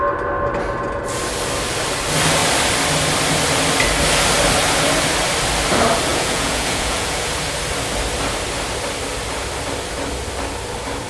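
A hissing rush of noise that swells about two seconds in and slowly fades.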